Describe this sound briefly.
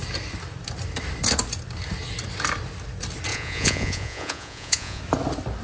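Channel-lock pliers working a toilet's closet bolt at the base of the bowl: irregular metal clicks and scrapes, some sharp knocks among them.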